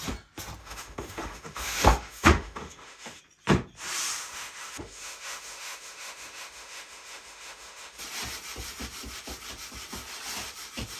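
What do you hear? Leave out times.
Hands pressing, patting and rubbing rounds of flatbread dough on a cloth-covered wooden table.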